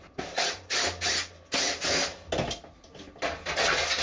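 Sheet-metal range hood panel rattling and scraping as it is pried down and handled, in a string of short, irregular clattering bursts.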